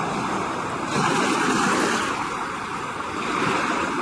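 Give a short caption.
Small ocean waves breaking and washing up the shore.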